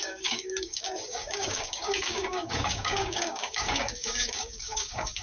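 Hot bacon grease crackling and sizzling in a cast iron skillet while a plastic spatula scrapes through the egg and bacon bits, with a rapid scatter of pops over a steady hiss. A low cooing, like a dove's, comes and goes behind it.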